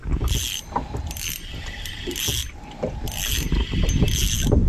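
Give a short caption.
Spinning reel being cranked in about seven short spurts, each a brief whir of its gears, over a steady low rumble with small knocks.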